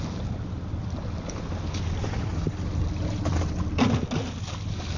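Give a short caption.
A hooked bluefish thrashing and splashing at the surface beside a small boat.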